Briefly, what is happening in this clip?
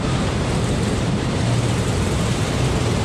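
Go-kart engine running at racing speed, heard close up from the kart, with wind and road noise on the microphone. Loud and steady, with small rises and falls in the engine note.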